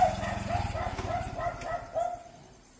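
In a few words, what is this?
dog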